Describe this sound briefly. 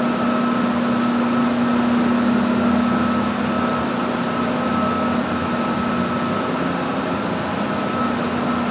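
Steam boiler plant running: a steady loud mechanical roar with a constant high whine and a lower hum that swells and fades.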